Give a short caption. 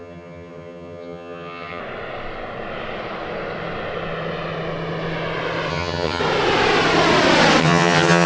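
Agricultural airplane flying in low over a flooded rice field.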